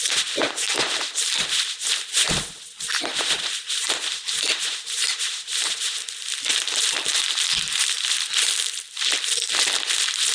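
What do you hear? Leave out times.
Sticky bread dough being kneaded by hand on a wooden cutting board: a dense, irregular stream of wet, tacky clicks and tearing sounds. Softened butter is being worked into the dough and has not yet combined with it, so the dough is slick and tears as it is pushed and folded.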